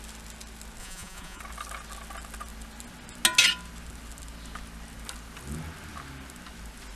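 Perforated metal skimmer scooping plov out of a cast-iron kazan onto a ceramic serving dish: soft pattering of rice landing, with one sharp ringing metal clink about three seconds in, over a low steady hum.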